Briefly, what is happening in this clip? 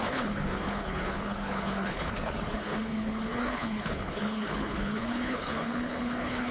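Ford Cortina race car's engine heard from inside the car, running hard at high revs. The pitch rises and falls.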